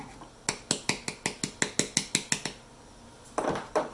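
A quick run of light clicks, about six a second for two seconds, then a few softer taps near the end: a jar of Too Faced translucent setting powder being handled and opened.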